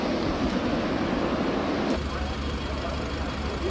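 Wildfire burning, a dense rushing hiss, which cuts off about two seconds in to the low steady hum of fire engines idling.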